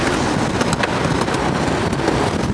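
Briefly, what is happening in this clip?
Skateboard wheels rolling on concrete.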